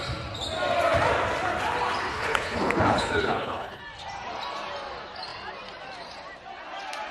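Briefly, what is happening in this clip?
A basketball dribbling on a hardwood gym floor.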